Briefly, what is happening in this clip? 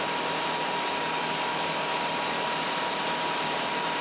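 A small boat's outboard motor running steadily at cruising speed, with a steady high whine, over the constant rush of the hull moving through the water.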